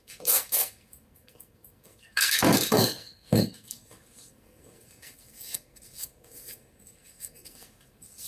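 Aerosol spray paint cans being handled and set down: two short knocks about half a second in, a louder clatter about two and a half seconds in with a sharp knock just after, then faint small taps.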